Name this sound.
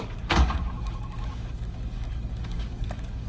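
knock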